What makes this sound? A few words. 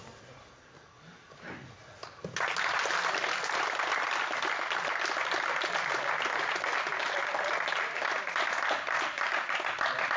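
applause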